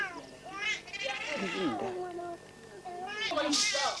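Infant crying in high, arching wails about a second long, once at the start and again just before the end, with a lower adult voice in between.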